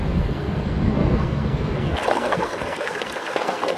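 Wind rumbling on the microphone over running river water; about two seconds in the rumble cuts off and shallow water trickles and ripples close by.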